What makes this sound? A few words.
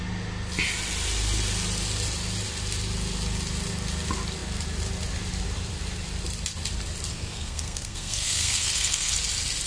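fish frying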